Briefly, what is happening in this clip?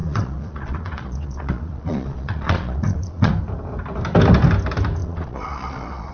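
Irregular knocks and clatters of wood being handled while a wooden barrel sauna is assembled.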